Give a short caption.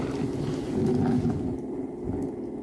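Handling noise from the plastic and die-cast Legioss action figure as its joints are worked by hand.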